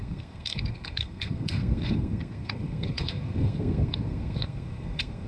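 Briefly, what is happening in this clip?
Folding camp chair's frame being taken out of its bag and opened up: a run of sharp, irregular clicks and rattles as the legs are swung out and locked, over low handling rumble.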